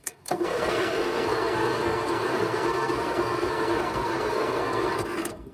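Gravely 8163-B garden tractor engine being cranked on a cold start: steady cranking that begins suddenly about half a second in and stops shortly before the end.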